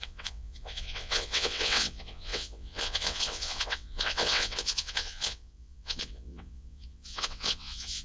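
Plastic single-serve pouch of mixed nuts and dried fruit being torn open along its tear notch. It crinkles and crackles in several short bursts.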